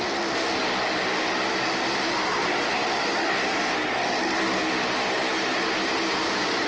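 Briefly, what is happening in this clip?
Motorcycle engine running hard as it laps the vertical wooden wall of a well-of-death drum: a loud, steady drone.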